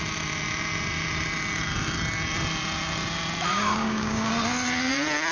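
Twin engines of a custom XTM XLB radio-controlled buggy running at a steady idle, then revving up in pitch about three and a half seconds in and climbing unevenly toward the end.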